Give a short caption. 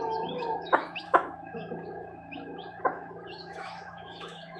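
Domestic chicks peeping in many short, high chirps while feeding.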